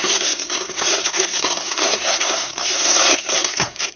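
Plastic wrapping crinkling and rustling as a rolled diamond painting canvas is handled and unwrapped, with one dull knock near the end.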